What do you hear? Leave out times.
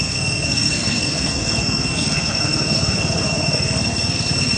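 Steady high-pitched insect drone, one unbroken whine with a higher overtone, over a low background rumble.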